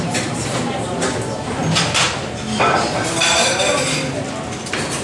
Restaurant Lightly Busy